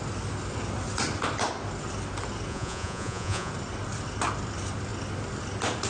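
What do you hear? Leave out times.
Steady low hum of bakery machinery, with irregular sharp taps and slaps as hands pat and shape balls of bread dough on a floured table.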